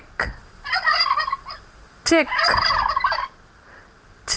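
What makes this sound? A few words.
turkey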